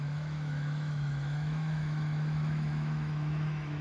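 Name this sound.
SUV engine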